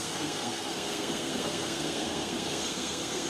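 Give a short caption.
TAI CHAN PSN computer panel saw running: a steady mechanical whir with a constant low hum underneath.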